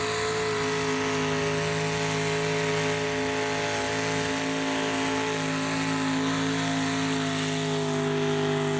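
Chevrolet pickup truck's engine revved hard and held at a steady high pitch as its tyres spin and throw mud through a mud-bog pit.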